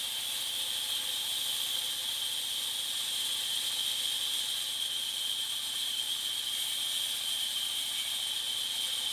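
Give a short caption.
Sawmill band saw running steadily while cutting rain tree timber, with a constant high-pitched whine over the drive's hum.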